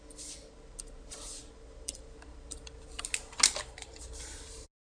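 Scattered taps and clicks of a computer keyboard and mouse, with a small cluster of louder clicks about three and a half seconds in, over a faint steady electrical hum. Near the end the sound cuts out completely.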